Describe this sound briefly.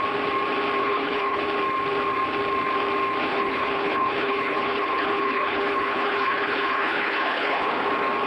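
Steady rushing wind and tyre noise from a bicycle riding along a paved road, picked up by a camera mounted low beside the front wheel, with a constant whine running through it.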